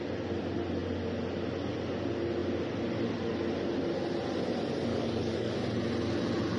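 Diesel-hydraulic locomotive DHL 9003 running as it hauls its train into the platform. The steady engine note slowly grows louder as the locomotive comes up and passes close by.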